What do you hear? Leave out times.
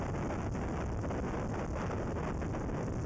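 Loud, steady wind rush over the microphone of a camera mounted on a moving motorcycle, with the motorcycle's engine running beneath it.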